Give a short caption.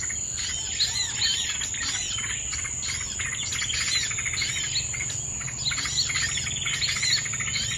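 Many small songbirds chirping and twittering rapidly in a dense, overlapping chorus, over a steady high-pitched whine.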